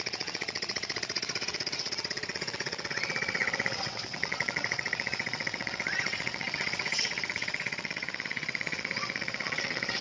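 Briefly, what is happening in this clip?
Cicadas buzzing in a dense, rapid pulsing chorus at a steady level, with a few short high chirps over it.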